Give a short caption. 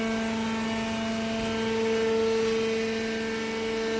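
Vertical hydraulic baler's electric motor and hydraulic pump running, a steady hum with a held pitched whine.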